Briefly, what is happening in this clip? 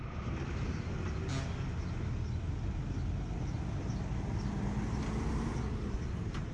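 Diesel engine of a loaded Isuzu Forward dump truck running at low revs as it creeps forward: a steady low rumble.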